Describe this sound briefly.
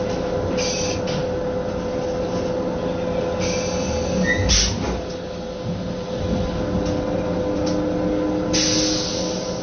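M7 railcar toilet.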